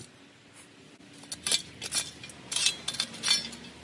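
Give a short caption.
Steel shovel blade driven and scraped into soil around a shrub's root ball.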